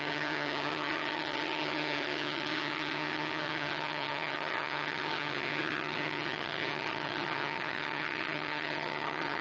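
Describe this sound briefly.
Freight cars rounding a curve on a steep mountain grade, their steel wheels squealing against the rail in long, shifting high tones over the rolling noise of the train.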